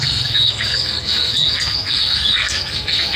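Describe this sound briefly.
Small birds chirping and calling continuously, a steady stream of short, quickly repeated high chirps.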